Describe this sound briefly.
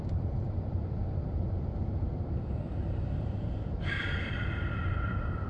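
Steady low rumble of a pickup truck driving on a highway, heard from inside the cab: engine and road noise.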